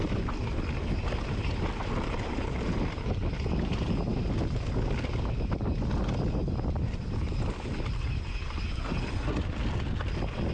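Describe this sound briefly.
Strong, steady wind buffeting the microphone: a dense rushing noise with a heavy low rumble and scattered short knocks.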